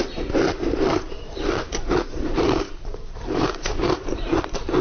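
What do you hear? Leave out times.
Close-miked biting and chewing of a crunchy, icy dessert.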